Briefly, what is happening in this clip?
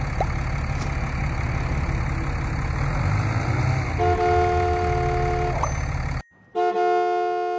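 Truck engine sound running with a low rumble.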